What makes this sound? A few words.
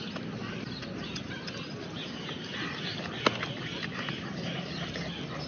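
bird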